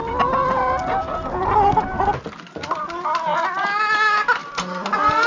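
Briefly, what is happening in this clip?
A flock of chickens clucking and calling over one another, with a rooster crowing among them.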